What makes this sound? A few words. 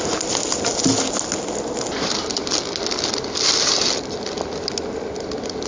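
plastic bag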